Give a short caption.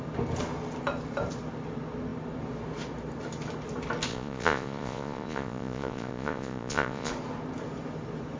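Metal spoon clinking and scraping against a glass mixing bowl and foil-lined baking pans as stuffing is scooped, in scattered light clicks.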